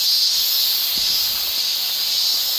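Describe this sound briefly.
Cicadas singing in a dense, steady chorus: one continuous buzz, with a higher buzz above it that comes and goes.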